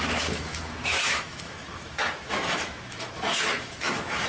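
A spreader squeezing and scraping thick stainless-steel-filled body filler across a car's steel roof panel, in several separate rasping strokes about a second apart.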